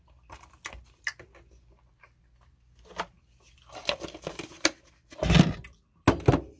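Crinkling and clicking of a plastic crumbled-feta tub as a plastic fork scrapes it and its lid is handled. Near the end comes a heavy knock, the loudest sound, as the tub is set down, then two sharp knocks.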